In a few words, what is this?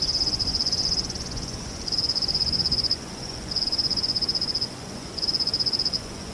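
insect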